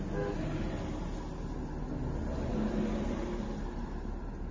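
Steady road noise heard inside a moving car on a wet road, with oncoming military trucks and an armoured vehicle passing close by; the passing swell peaks about three seconds in. Two short beeps sound near the start.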